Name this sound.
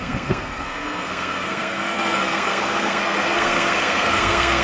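car engine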